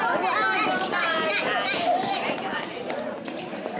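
A crowd of schoolchildren chattering and calling out at once, many high voices overlapping.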